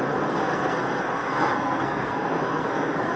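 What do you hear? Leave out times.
Steady road and tyre noise with engine hum inside a moving car's cabin.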